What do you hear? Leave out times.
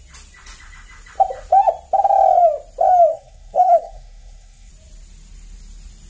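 Spotted dove cooing.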